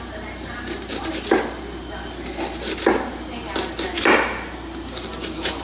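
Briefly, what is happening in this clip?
Chef's knife dicing onions on a wooden cutting board.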